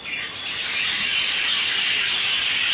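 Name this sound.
birds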